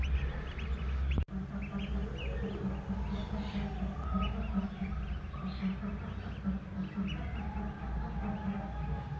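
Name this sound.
duckling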